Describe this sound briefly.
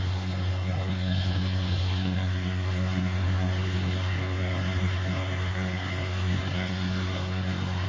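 Self-propelled Dewulf RA 3060 potato harvester at work, its diesel engine running steadily under load with a constant low drone.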